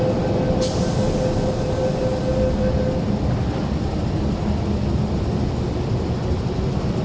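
Hong Kong MTR Kwun Tong Line train standing at an underground platform as its doors and the platform screen doors close, over a steady rumble from the train and station. A steady tone runs until about two and a half seconds in, and a high hiss starts suddenly about half a second in and stops at about the same time as the tone.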